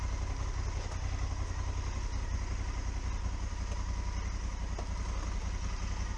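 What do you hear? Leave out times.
Honda Africa Twin's parallel-twin engine running steadily at low revs, with no revving, as the bike rolls slowly over a loose, stony track.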